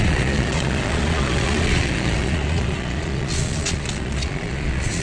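Road traffic noise from passing motorbikes and vehicles, a steady rush. A few short, light clicks come in around the middle.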